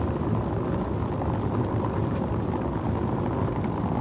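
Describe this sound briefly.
Steady low rumble of a vehicle on the move, road and engine noise holding even throughout.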